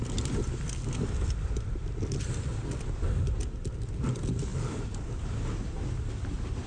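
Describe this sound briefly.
Wind buffeting the microphone: a steady low rumble, with scattered small clicks and rustles.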